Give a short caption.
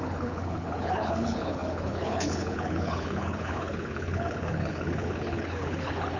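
People talking, with a steady low engine hum underneath.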